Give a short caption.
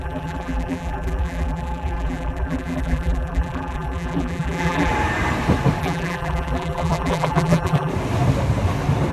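Inside a British Rail Class 465 Networker electric multiple unit running along the line: wheels rumbling and clicking over the rails, with a steady whine from its Hitachi IGBT inverters and Brush traction motors.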